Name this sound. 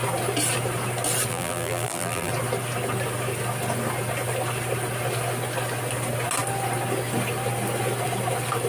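stirring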